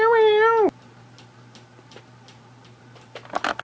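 A single meow-like call, under a second long, wavering in pitch and then dropping at the end, followed by a few faint clicks near the end.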